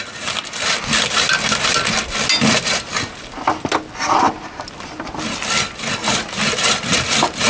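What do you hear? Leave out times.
Hand saw cutting through a branch, with rapid, even back-and-forth strokes.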